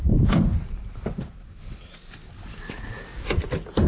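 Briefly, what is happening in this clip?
Vauxhall Corsa SRi door being opened by its outside handle: a series of clicks and clunks from the handle and latch as it releases and the door swings open, over a steady low rumble.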